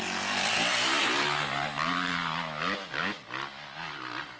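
Dirt bike engine revving hard close by as the bike pulls away, its pitch rising and wavering with the throttle. About three seconds in the note drops and carries on fainter, still revving up and down.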